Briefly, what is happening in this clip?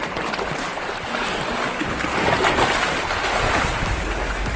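Small waves washing and splashing around shoreline rocks.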